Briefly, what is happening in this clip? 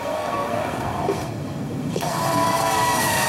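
Scratch-built 1/10-scale RC Euclid R18 dump truck grunting under a heavy gravel load.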